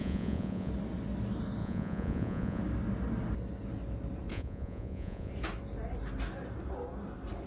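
Electric narrow-gauge train running along the track, heard from its front end: a steady low rumble with a faint steady hum, and a few sharp clicks around the middle.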